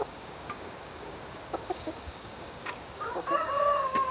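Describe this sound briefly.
Free-range chickens clucking quietly with scattered short sounds.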